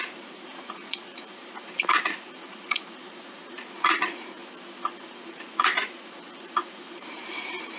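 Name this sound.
mouse click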